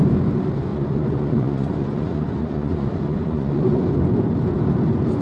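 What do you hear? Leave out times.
Steady road and engine noise inside a car's cabin while cruising on a highway.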